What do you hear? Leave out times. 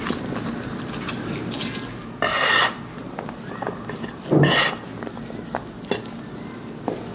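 Metal bench scraper chopping cold butter cubes into flour on a wooden board.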